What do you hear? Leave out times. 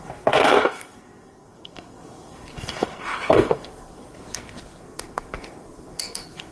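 Packaging of a UniFi G4 Bullet security camera being opened by hand.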